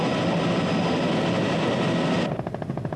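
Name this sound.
engine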